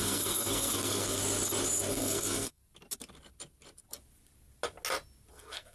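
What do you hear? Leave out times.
Small metal parts clicking and tapping as an aluminium piece and a 6 mm steel shaft are handled.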